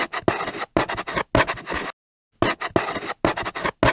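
Chalk writing on a chalkboard: sharp taps, each followed by short scratchy strokes, in quick bursts with a brief silent pause about halfway through.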